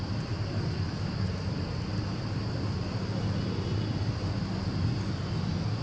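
Steady low rumble of outdoor background noise, with a thin, steady high whine above it.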